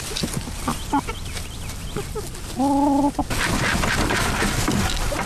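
A flock of free-range chickens clucking, with one longer, drawn-out hen call about two and a half seconds in.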